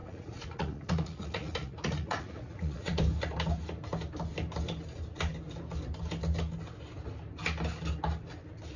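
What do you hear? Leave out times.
Scrubbing and scraping inside the plastic base of a Xiaomi air humidifier with a cloth and a small brush, in irregular strokes with occasional knocks of plastic: limescale deposits being worked off.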